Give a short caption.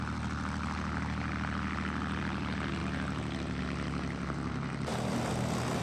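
P-51D Mustang's Packard Merlin V-12 engine running steadily at low power on the ground, propeller turning.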